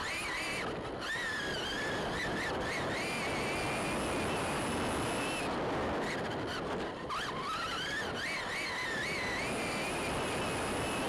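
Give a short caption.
Electric RC short course truck running flat out, its motor and gearing whining up and down in pitch with the throttle through each straight and corner. Loud rushing wind and dirt noise from the camera on the truck lie under the whine.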